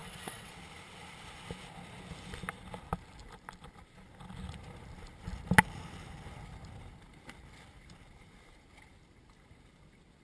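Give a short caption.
Water sloshing and splashing against a Hobie Cat catamaran's hull as it sails through chop.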